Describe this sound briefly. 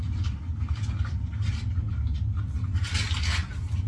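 Dishes being handled and scrubbed with rubber-gloved hands: scattered knocks, clinks and rubbing strokes over a steady low hum.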